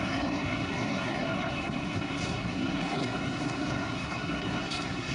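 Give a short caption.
John Deere tractor's diesel engine pulling a reversible plough through the ground.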